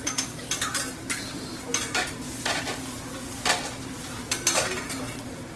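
A ceramic soup spoon stirring in a ceramic bowl of soup, clinking and scraping against the bowl about ten times, over a steady low hum.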